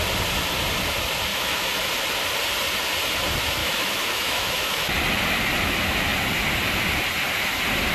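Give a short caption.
Heavy, steady rushing noise of Kinuseo Falls, a 70-metre waterfall on the Murray River, with strong low rumble from spray-laden wind on the microphone near its base.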